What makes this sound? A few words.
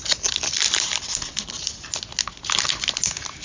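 booster pack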